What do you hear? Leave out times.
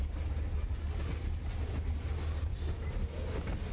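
Freight train cars, boxcars and a tank car, rolling past with their steel wheels clicking over the rail joints, over a steady rumble.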